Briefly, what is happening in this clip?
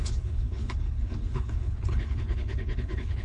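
A nursing mother dog panting steadily, over a steady low rumble.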